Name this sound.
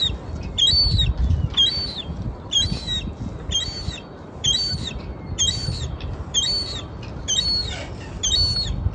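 gull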